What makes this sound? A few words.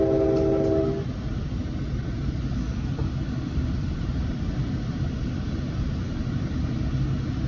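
train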